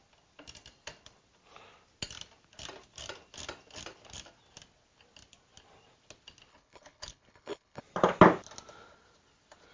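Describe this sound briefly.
Hand ratchet and small socket working the exhaust header nuts off the cylinder-head studs: runs of light ratchet clicks and small metal-on-metal clinks, with three louder knocks of tool against metal spread through it.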